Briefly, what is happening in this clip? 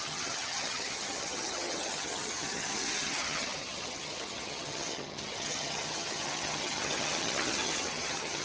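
Aimex pressure washer's high-pressure water jet spraying onto a van's body panels and wheel.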